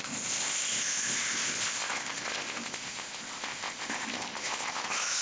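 Bratwurst and meat sizzling on a charcoal grill, with scattered crackles. The hiss swells about half a second in and comes up again suddenly near the end.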